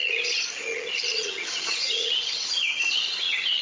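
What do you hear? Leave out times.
Several forest songbirds singing at once: overlapping high chirps, whistles and trills, some loud and near.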